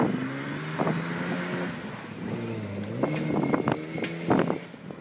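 Toyota Land Cruiser engine revving hard as the SUV spins donuts on loose dirt. The pitch rises and falls with the throttle, dipping about halfway through and then climbing again.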